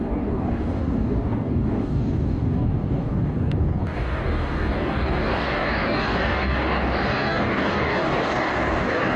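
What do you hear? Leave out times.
Airliner engines.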